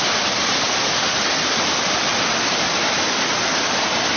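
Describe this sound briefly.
Small waterfall cascading over rocks: a loud, steady rush of water.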